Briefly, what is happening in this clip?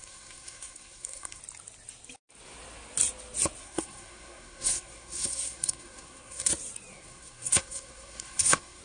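A kitchen knife chopping an onion on a wooden cutting board.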